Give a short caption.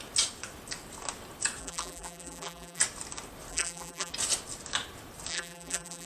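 Close-mic'd biting and chewing of boiled corn on the cob.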